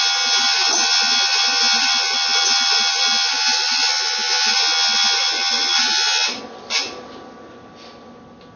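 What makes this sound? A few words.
tattoo machine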